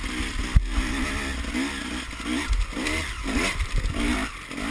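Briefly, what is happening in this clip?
Dirt bike engine being ridden.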